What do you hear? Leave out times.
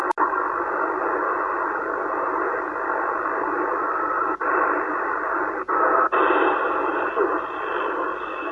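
Yaesu transceiver's speaker receiving the 27 MHz CB band as it is tuned across frequencies: narrow, tinny hiss and static with distorted voices of distant stations coming and going. The band is open with strong long-distance propagation.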